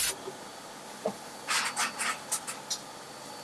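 Automatic sock knitting machine with a Complett toe-closing unit running, its pneumatics letting off a short loud blast of air at the start, then a quick run of shorter air puffs and clicks in the middle.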